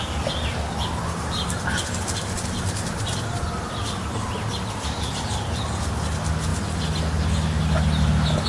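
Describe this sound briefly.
Outdoor ambience of small birds chirping on and off over a low steady hum.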